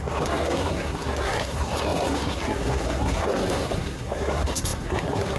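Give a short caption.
Shallow seawater lapping and swirling around a wading angler while wind rumbles on the microphone.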